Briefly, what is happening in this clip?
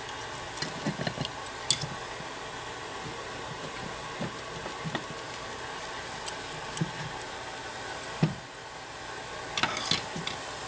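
Scattered clicks, taps and knocks of pliers and the aluminium transmission oil pump body being pried at and handled on a workbench.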